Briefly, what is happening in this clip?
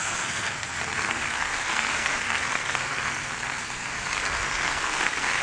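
Heavy rain pouring steadily, a dense even hiss of drops that holds at the same level throughout.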